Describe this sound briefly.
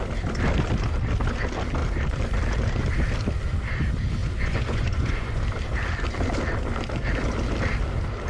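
Mountain bike riding fast down a dry, rocky dirt trail: tyres crunching over dirt and loose stones and the bike rattling, over a steady low rumble of wind buffeting the chest-mounted action camera's microphone.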